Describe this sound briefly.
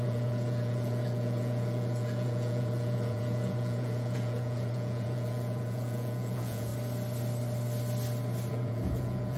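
Stainless electric food grinder's motor running with a steady hum while grinding pears, apples and radish.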